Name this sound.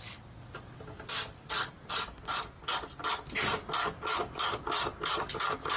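ratchet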